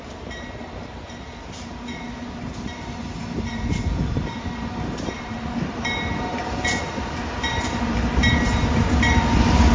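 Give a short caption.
Freight train of BNSF diesel locomotives hauling double-stack container cars, approaching and passing underneath.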